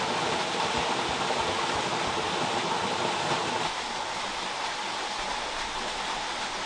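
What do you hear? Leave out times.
Steady rush of running water.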